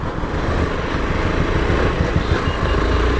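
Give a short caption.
Motorcycle riding in traffic: its engine running under steady wind and road rumble, with passing cars and motorcycles.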